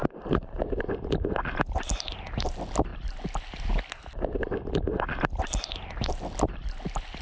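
Lake water splashing and sloshing irregularly as a person wades and swims, with a heavy low rumble on the microphone underneath.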